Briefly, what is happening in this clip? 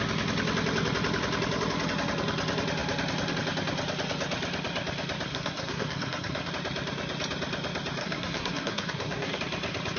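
Kubota two-wheel walking tractor's single-cylinder diesel engine running steadily under load as it pulls through deep mud, its exhaust a fast, even knocking beat.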